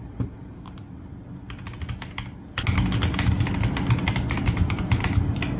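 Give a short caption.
Typing on a computer keyboard: fast, irregular key clicks over a steady low hum.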